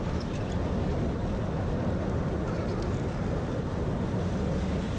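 Steady low rumble of the Sóller tram running along its track, heard from on board at an open side window.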